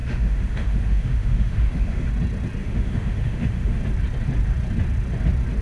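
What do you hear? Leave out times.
Freight train boxcars rolling past on the tracks: a steady low rumble.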